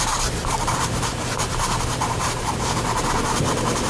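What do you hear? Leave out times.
Soft 9B graphite pencil scratching on sketchbook paper in many short, quick strokes as it shades a small area.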